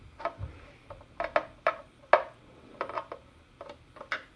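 Irregular clicks and ticks of a small screwdriver working a screw out of a 3D-printed plastic blaster housing, with light handling of the plastic part.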